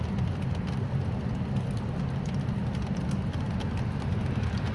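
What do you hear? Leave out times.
Steady rain falling, with a dense patter of close drop impacts ticking and crackling on a surface and a low hum underneath.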